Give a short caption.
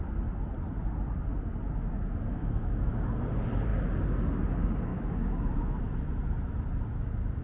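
Steady road traffic on a city street, with cars passing.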